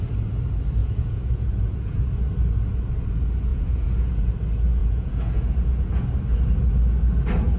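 Low steady rumble of a car rolling slowly forward, heard from inside the cabin, with a few faint knocks in the second half.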